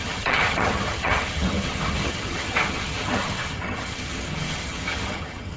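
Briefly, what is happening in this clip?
Damp cloth wiping a chalkboard: a steady rubbing hiss, with a few sharp knocks against the board.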